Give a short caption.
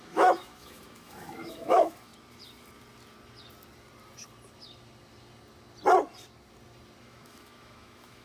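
Brindle pit bull giving three single, sharp barks.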